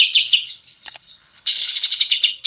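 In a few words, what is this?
bulbul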